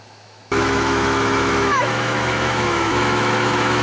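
Towing motorboat's engine running at speed under wind and water hiss, starting abruptly under a second in; its pitch shifts slightly twice as a wakeboarder crashes into the water behind it.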